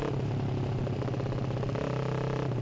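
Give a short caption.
Suzuki Satria F150's ported single-cylinder four-stroke engine through a very loud open roadrace exhaust, heard from the rider's seat while riding.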